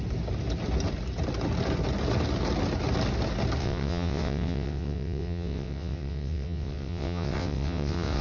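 Heavy rain in gusty wind, hissing steadily and tapping on window glass. The rush swells and eases, louder in the middle and again near the end.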